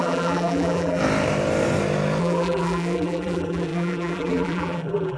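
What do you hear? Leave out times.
Lifted mud truck's engine revving hard at high rpm as it churns through a mud pit, its pitch rising and falling again and again.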